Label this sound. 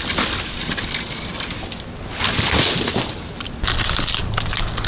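crumpling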